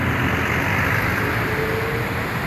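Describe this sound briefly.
Traffic wading through a flooded road: vehicle engines running and water splashing under the wheels.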